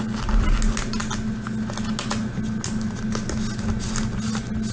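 Light irregular clicks and rubbing from fingers handling a thick trading card and its clear plastic sleeve, over a steady low hum.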